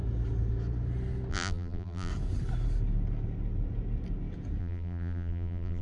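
A car's engine and tyre noise heard from inside the cabin as it pulls away slowly: a steady low rumble.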